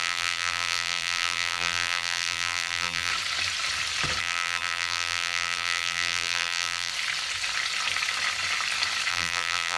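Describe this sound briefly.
Battered salt cod (baccalà) pieces deep-frying in a pot of hot oil: a steady, dense sizzle full of fine crackles.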